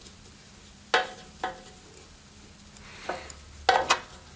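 Steel screwdriver clinking against a Tecumseh carburetor's jet adjustment screw as the screw is turned all the way in to reset it: about five sharp metallic clicks, spaced unevenly.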